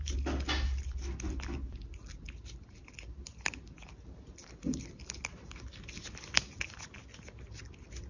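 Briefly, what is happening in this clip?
Siamese cat licking creamy treat from a squeeze tube: faint, scattered wet licking and smacking clicks from its tongue and mouth.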